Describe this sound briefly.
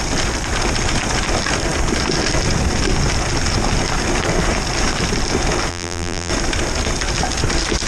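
Bicycle rolling over rough, gravelly pavement: a steady crunch of tyre and road noise with scattered clicks and rattles.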